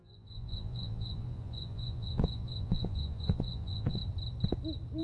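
Night ambience effect: crickets chirping in a steady pulsing trill, with a few sharp clicks in the middle and an owl hooting twice near the end.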